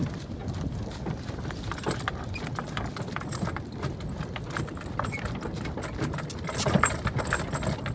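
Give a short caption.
Hooves of a heavy draft mare clopping on a dried dirt track as she pulls a wooden cart, with the cart's wheels and harness rattling and knocking under a steady rumble.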